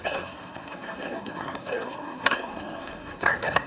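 Voices of players calling out and talking on a baseball field, with a few short, sharp knocks in the second half.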